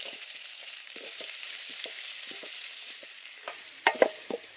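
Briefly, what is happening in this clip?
Hot oil sizzling in a metal pot with curry leaves and a pandan leaf.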